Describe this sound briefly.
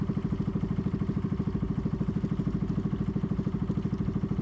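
Small fishing boat's engine running steadily under way.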